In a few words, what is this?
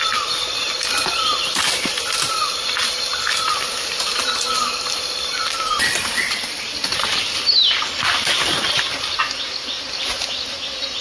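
animal call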